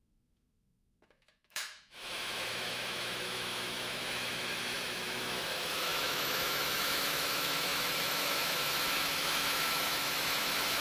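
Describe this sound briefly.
Dyson V15 Detect cordless stick vacuum running with a steady rush of air and a high whine.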